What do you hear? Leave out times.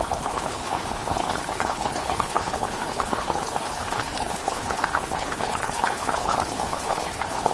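Chilli bubbling as it cooks: a steady simmer with a constant scatter of small pops and plops from bursting bubbles.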